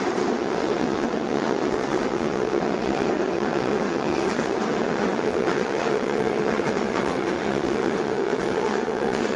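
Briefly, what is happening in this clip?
81-775.2/776.2/777.2 "Moskva 2024" metro train heard from inside the car, running at speed through the tunnel: a steady rumble of wheels on rail with light, scattered rail clicks.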